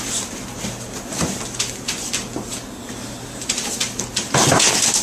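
Young Standard Poodle puppies playing and scuffling on blankets: rustling and scrabbling with small puppy squeaks and grunts, and a louder burst of scuffling about four seconds in.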